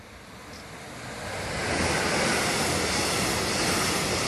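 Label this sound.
train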